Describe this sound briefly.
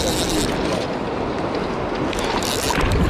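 River water flowing and splashing close to the microphone, with wind noise and scattered short knocks and rustles.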